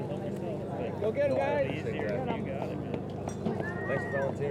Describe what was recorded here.
Sounds of Aid Station at the Zumbro Ultra Marathon. The Zumbro Ultra Marathon is a 100 mile, 50 mile, 34 mile, and 17 mile trail race held every year at the Zumbro River Bottoms Management area. Recorded with a Zoom H5